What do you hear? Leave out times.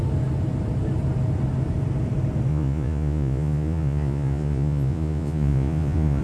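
Airliner cabin noise heard from a window seat on the approach: a steady low rumble of the jet engines and airflow.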